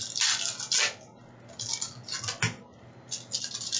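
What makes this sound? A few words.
foil wrapper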